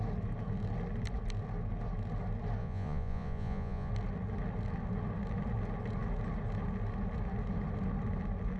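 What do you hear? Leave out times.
Wind buffeting an action camera's microphone on a road bicycle at race speed, with steady tyre and drivetrain noise and a few light clicks.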